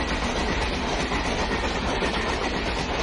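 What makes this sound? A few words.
passenger train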